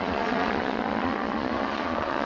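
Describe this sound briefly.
Agusta A109 military helicopter flying a display pass, its turbine engines and rotor running steadily.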